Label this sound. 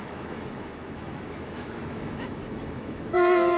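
horn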